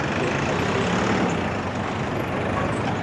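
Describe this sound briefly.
Steady city street traffic: cars and a truck running along the road, a continuous wash of engine and tyre noise.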